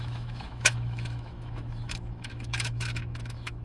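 Sharp plastic and metal clicks as a distributor cap is worked onto the distributor and its hold-down latches are handled: one loud click about a second in, then a run of smaller clicks around three seconds in, over a steady low hum.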